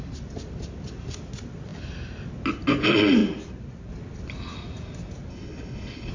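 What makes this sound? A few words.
throat clearing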